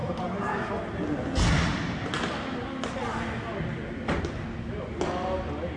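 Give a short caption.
Hockey game sounds in a large hall: sticks and puck knocking and thudding against the floor and boards at irregular moments, mixed with players' shouts and calls.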